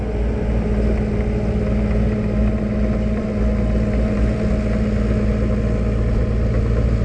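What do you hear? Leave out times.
Diesel engine of a working earthmoving machine running at a steady speed.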